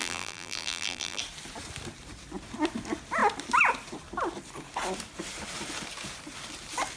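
Litter of about two-and-a-half-week-old American pit bull terrier puppies whining and squealing: a few short cries that fall in pitch, the loudest about three and a half seconds in, with light rustling of the shredded-paper bedding.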